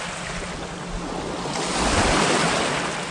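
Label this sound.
wind and waves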